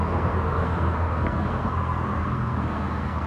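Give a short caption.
Steady low rumble of road traffic on a bridge.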